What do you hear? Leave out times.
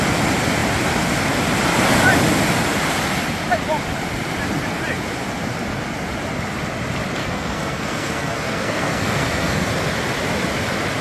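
Lake Superior waves breaking and washing up the shallows of a sandy beach, a steady rush of surf and sloshing water around people wading with a seine net.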